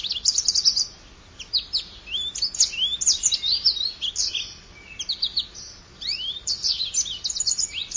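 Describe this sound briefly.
American goldfinch singing.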